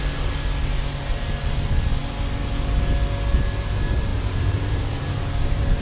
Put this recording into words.
recorded june 5, 2008. - project: "hasenbrot - a private sound diary"